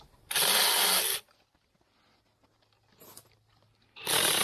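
Small 24-volt cordless pruning chainsaw cutting through dead branches in two short bursts, one about half a second in and one near the end, each lasting about a second.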